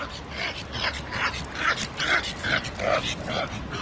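A pug panting while it trots, in quick short puffs about three a second.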